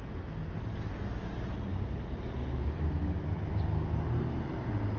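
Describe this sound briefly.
City street traffic.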